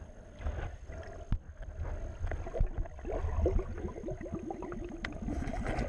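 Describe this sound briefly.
Muffled water movement heard through a GoPro's waterproof housing held underwater, with irregular knocks and clicks. A faint steady high tone runs underneath.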